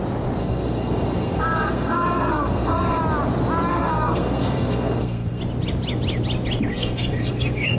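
A bird gives four short, harsh, arched calls in quick succession, starting about one and a half seconds in, over continuous high-pitched chirping of forest wildlife. About halfway through, the background cuts to a different run of rapid high chirps.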